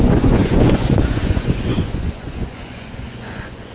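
Strong cyclone winds buffeting the microphone in irregular gusts, a low rumble that eases off over the last two seconds.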